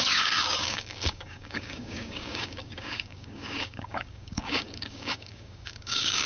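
Someone biting into and chewing watermelon: a crunchy bite at the start, wet crackly chewing, then another crunch near the end before the sound cuts off suddenly.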